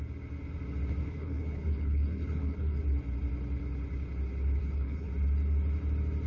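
Spartan fire-rescue truck's diesel engine running as the truck drives, a steady low rumble.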